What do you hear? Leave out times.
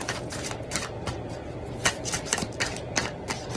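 A tarot deck being shuffled by hand: a quick, irregular run of soft card clicks and flicks.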